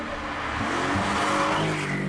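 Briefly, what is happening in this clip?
Mercedes SL 63 AMG's twin-turbo V8 accelerating hard, its note rising in pitch through each gear and dropping at every upshift, several times over.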